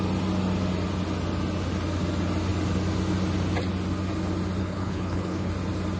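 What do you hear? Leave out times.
Heavy diesel engine of a Komatsu bulldozer at work.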